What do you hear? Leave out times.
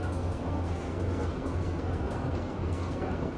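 Tram running along its track, heard from on board: a steady low hum with even running noise of the wheels on the rails and faint scattered ticks.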